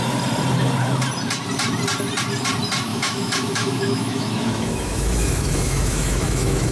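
Stiff brush scrubbing rubber cement onto a tyre's inner rubber surface: a run of about nine quick scratchy strokes, roughly four a second, over steady workshop noise. About four and a half seconds in, a low engine rumble comes in.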